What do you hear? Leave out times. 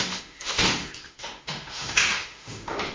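A front door's lock and handle being worked and the door opened: a string of irregular metallic clicks and knocks mixed with rustling.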